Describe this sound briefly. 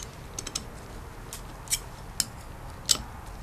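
Light metallic clicks and clinks of steel clutch plates being stacked into a limited-slip differential casing.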